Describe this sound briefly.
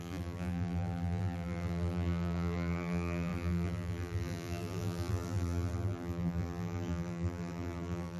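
A motorbike's engine running as it is ridden along a road, its low hum shifting a few times as the speed changes, over a steady rush of road and wind noise.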